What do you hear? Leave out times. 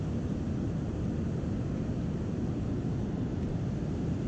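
Steady, loud rush of wind on the microphone mixed with breaking surf, deepest in the low end and unchanging throughout.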